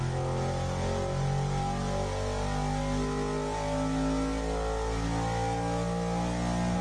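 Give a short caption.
Ford Windsor small-block V8 with a tunnel-ram intake and a single 950 CFM four-barrel carburetor, run at wide-open throttle on an engine dyno through a 4,500 to 7,000 rpm sweep.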